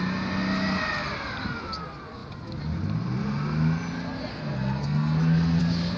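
FV432 armoured personnel carrier running across open ground, its engine note dipping about one and a half seconds in and then climbing again as it revs, with a high whine that falls and rises over it.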